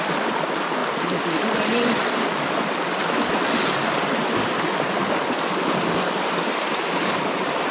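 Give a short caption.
Strong river current rushing steadily through shallow riffles, an even, unbroken rush of water.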